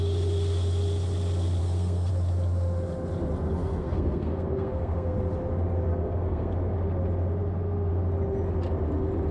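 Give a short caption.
Diesel engine of a Takeuchi compact earthmoving machine running steadily under load while backfilling, with a whine that shifts in pitch.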